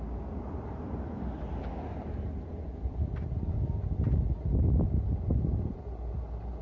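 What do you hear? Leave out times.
Steady low rumble of wind and road traffic.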